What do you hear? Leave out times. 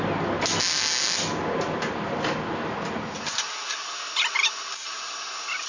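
Wire-feed welder striking a short tack weld on thin sheet steel.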